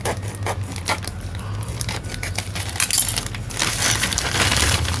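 Scissors snipping through a plastic courier mailer, a run of short clicks, then the plastic pouch crinkling and rustling as it is pulled open and handled, with a few sharp louder clicks about three seconds in.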